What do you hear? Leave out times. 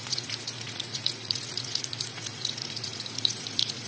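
Chicken breast frying in oil in a skillet: a steady sizzle full of small crackles and spatters, over a steady low hum.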